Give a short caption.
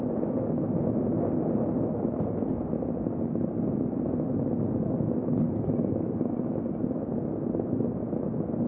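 Heavy rain falling, a steady, even rushing noise, with a few faint sharp ticks of drops now and then.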